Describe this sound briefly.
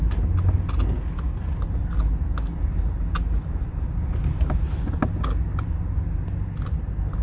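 Scattered light clicks and taps of a drill bit being worked into the release hole behind a Mk4 Jetta's stock steering wheel, trying to pop the airbag's retaining clip, over a low steady hum.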